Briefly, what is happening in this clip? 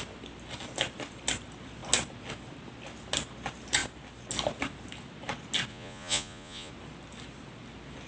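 A person chewing raw leafy vegetables close to the microphone.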